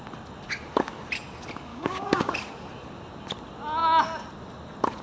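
Tennis rally on a hard court: sharp pops of racquets striking the ball and the ball bouncing, a few single hits spread over the seconds, with fainter taps between. Two short vocal sounds from the players come in the middle, as the point ends.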